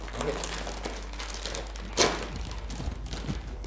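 Plastic snack bag crinkling as it is handled and pulled at to open it, a bag that proves hard to open, with one sharper, louder crackle about two seconds in.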